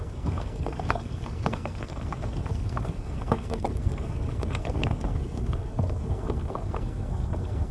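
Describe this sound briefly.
Vehicle driving along a rough gravel track: a steady low rumble with frequent clicks and knocks from stones under the tyres.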